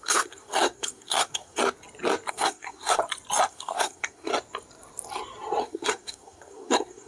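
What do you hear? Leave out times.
Close-miked eating sounds as a person chews mouthfuls of mutton curry and rice.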